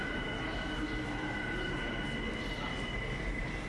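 New York City subway train running through a station: a steady low rumble under a held, high squeal of several tones, the highest of which stops near the end.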